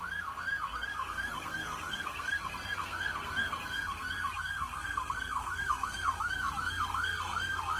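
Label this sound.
siren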